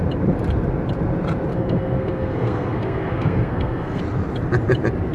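Steady road and engine rumble inside a moving car's cabin, with a few faint clicks.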